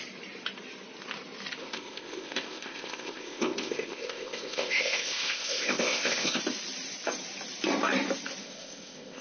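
Hot oil-fried masala sizzling as boiled trotters (paya) and their stock are tipped in from a pressure cooker, with clinks and knocks of metal pots and spoon. The sizzle swells about halfway through and dies down near the end.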